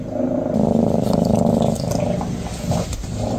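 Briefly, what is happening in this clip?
Maine Coon cat purring close to the microphone, a steady low rumble swelling and fading in slow waves, with small clicks over it.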